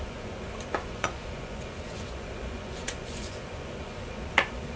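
A few light clicks and taps of small metal parts and tools handled on a wooden workbench, the sharpest about four and a half seconds in, over a steady hiss.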